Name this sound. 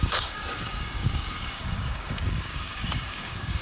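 sponge scrubbing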